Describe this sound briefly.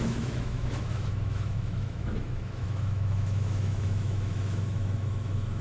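A steady low mechanical hum.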